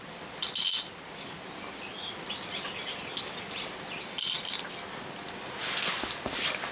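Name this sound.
cat food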